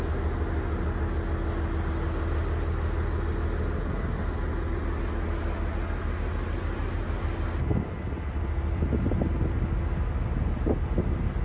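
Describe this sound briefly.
Ferry under way: the ship's engines running with a steady low rumble and hum, mixed with the rush of the churning wake and wind on the microphone.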